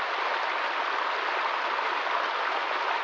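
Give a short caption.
Small brook tumbling over rocks in a little cascade: a steady, even rush of running water.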